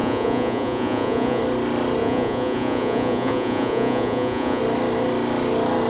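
Refrigerant recovery machine's compressor running with a steady hum, drawing R134a refrigerant out of a car's AC system at its maximum vacuum.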